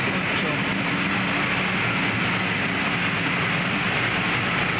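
A vehicle engine running steadily close by, mixed with street traffic as motorcycles and vans pass.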